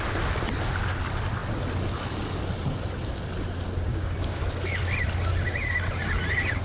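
Wind buffeting the microphone over small waves washing against shoreline rocks, a steady low rumble with a wash of surf noise. From about five seconds in, a faint wavering high-pitched whine joins it.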